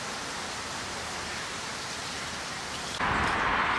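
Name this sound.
background noise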